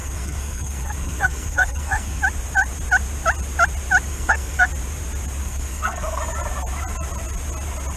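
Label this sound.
wild turkey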